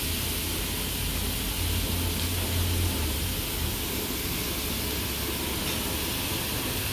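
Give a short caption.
Shrimp, squid and onion sizzling in a hot frying pan while a wooden spoon stirs and scrapes them.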